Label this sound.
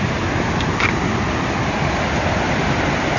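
waterfall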